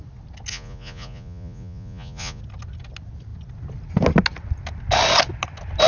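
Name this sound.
cordless driver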